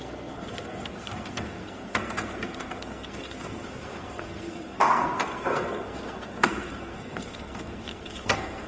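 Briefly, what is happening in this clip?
Hands and tools at work on electrical wiring, connecting wires at a meter and fuse carrier: scattered clicks, knocks and short scrapes over steady background noise.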